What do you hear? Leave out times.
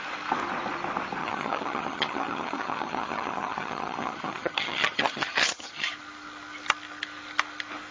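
Motor-driven rollers of a 63-inch cold laminating machine running, a dense clicking mechanical noise.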